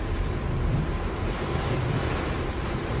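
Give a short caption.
Heavy rain pounding on a car's roof and windshield, heard from inside the cabin over a steady low road rumble from wet tyres.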